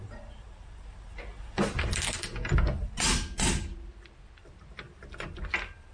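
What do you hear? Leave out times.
Hand tools and metal parts clicking, clinking and knocking in irregular clusters with quiet gaps between, the sound of hands-on work on a car's rear suspension.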